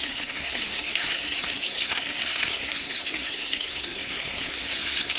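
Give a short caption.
Bicycle tyres rolling fast over a crushed-stone rail-trail surface: a steady gritty hiss full of small clicks and pings from the stones.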